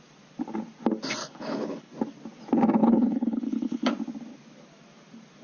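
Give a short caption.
Hands working at a taillight housing, twisting stripped wires together for a splice: irregular clicks, light knocks and rustling.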